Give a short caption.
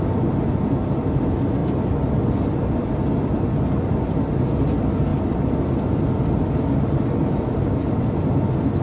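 Steady cabin noise of an airliner in flight, an even mix of engine and airflow noise that is mostly low.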